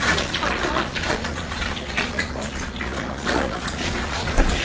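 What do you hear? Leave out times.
A litter of goldendoodle puppies lapping and slurping milk together from a shared stainless steel pan: a constant, busy patter of small wet laps and clicks, with now and then a soft puppy whimper.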